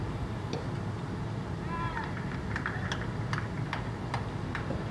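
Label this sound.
cricket ball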